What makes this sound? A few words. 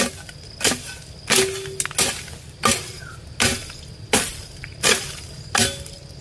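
chopping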